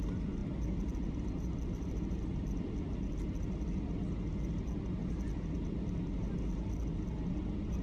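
Steady low rumble inside the cabin of a Boeing 737-800 on approach to land: its CFM56 engines and the airflow over the airframe.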